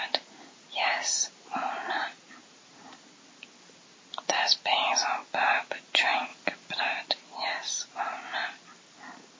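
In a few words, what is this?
whisper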